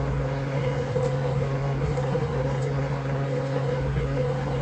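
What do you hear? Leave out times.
Steady low room hum with a constant tone running under it, and a few faint, scattered computer mouse clicks.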